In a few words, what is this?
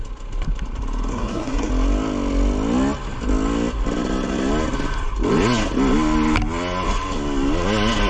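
dirt bike engine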